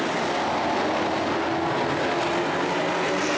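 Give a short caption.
Several dirt-track pickup race trucks' engines running at racing speed together, a steady loud mix of engines whose pitches drift slightly as the trucks move around the oval.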